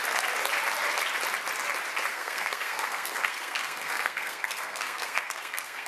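Audience applauding, dense steady clapping that eases off slowly toward the end.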